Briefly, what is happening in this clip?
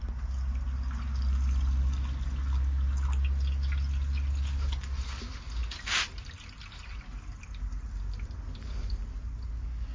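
Liquid trickling and pouring, with scattered clicks and knocks.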